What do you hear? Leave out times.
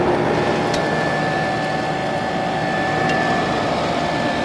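Comfort-Aire 15,100 BTU window air conditioner running with its GMCC compressor and fan on low speed.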